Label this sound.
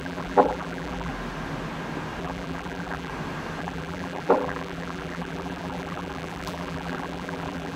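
taps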